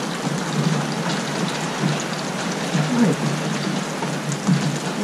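Rain falling steadily, an even hiss with no single sound standing out.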